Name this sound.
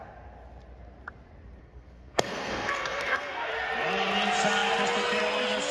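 starting gun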